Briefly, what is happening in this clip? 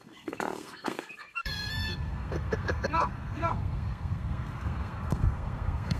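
Voices and scattered knocks.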